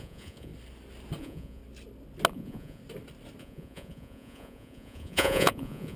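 Touring race car's engine idling low and steady in the cockpit. A sharp click comes about two and a half seconds in, and a short, loud rush of noise comes near the end.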